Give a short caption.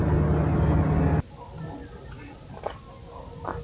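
Birds chirping.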